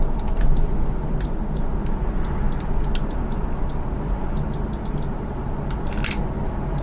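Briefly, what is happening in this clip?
Scattered light clicks.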